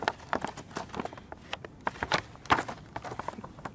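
Rigid clear plastic box of firework tubes gripped and turned over in the hands: irregular plastic clicks and crackles, several a second.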